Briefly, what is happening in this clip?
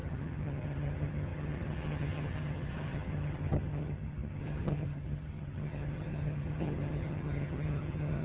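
Wind buffeting the microphone over the steady low drone of a boat's engine, with a few brief knocks.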